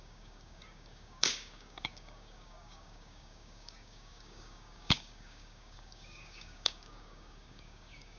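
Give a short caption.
Six short, sharp clicks or knocks at uneven intervals over a faint steady background.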